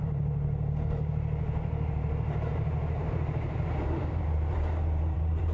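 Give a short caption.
Diesel railcar under way: the engine's low drone with steady tones, and wheels clicking over rail joints.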